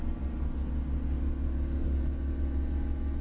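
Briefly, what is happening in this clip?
Scania OmniCity N230UD double-decker bus's diesel engine and running gear, heard from inside the upper deck as a steady, low drone while the bus drives along.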